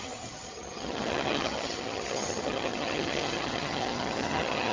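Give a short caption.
Autorack freight cars rolling past at close range: steel wheels rumbling and clattering along the rail, with a few brief high-pitched wheel squeals.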